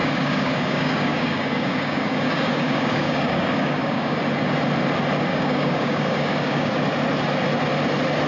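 Case IH 9240 Axial-Flow combine harvesting corn with a 16-row corn head, a Case IH tracked tractor pulling a grain cart alongside: heavy diesel engines and harvesting machinery running with a steady low hum.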